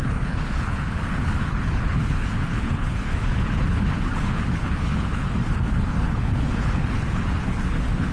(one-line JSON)
{"title": "Poste-de-secours-Piemansons-Plage, Camargue, Arles, Frankreich - The sea and an army helicopter", "date": "2021-10-19 13:40:00", "description": "At this time of the year only few people around. Some fishermen (the dog of one can be heard). An army helicopter passing overhead, probably on patrol along the coastline. Binaural recording. Artificial head microphone set up in the windshade of the Poste-de-secours building. Microphone facing west. Recorded with a Sound Devices 702 field recorder and a modified Crown - SASS setup incorporating two Sennheiser mkh 20 microphones.", "latitude": "43.35", "longitude": "4.78", "altitude": "1", "timezone": "Europe/Paris"}